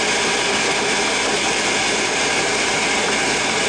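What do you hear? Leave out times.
Ninja Mega Kitchen System 1500-watt blender running on its Blend setting with a full 72 oz pitcher.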